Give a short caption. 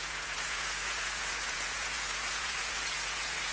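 Large theatre audience applauding, a dense, even clapping that holds steady without a break.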